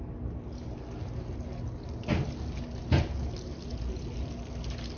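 Water sprinkling from a watering can's rose onto zinnia flowers and leaves, a steady pattering, with two brief louder sounds about two and three seconds in.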